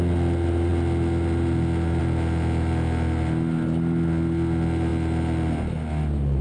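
Touring race car's engine running loud and steady at low speed, heard onboard. Near the end the pitch drops and wavers as the car slows.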